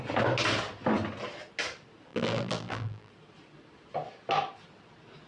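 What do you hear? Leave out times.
Plastic containers and a large plastic drum lid being handled: a series of knocks, clunks and scrapes.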